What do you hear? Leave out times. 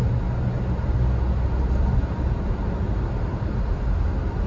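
Skoda Kodiaq SUV driving at speed, heard from inside the cabin.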